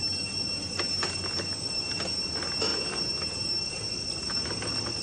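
Steady high-pitched drone of insects calling, holding one pitch throughout, with scattered small clicks; the sound cuts off suddenly just before the end.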